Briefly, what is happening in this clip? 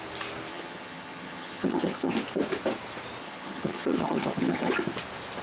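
Deer fawns' hooves tapping and thudding on a carpeted floor and a blanket as they jump and buck, in four short bursts of quick taps with pauses between.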